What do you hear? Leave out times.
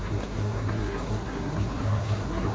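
Thick egg curry gravy bubbling at a simmer in a steel karahi.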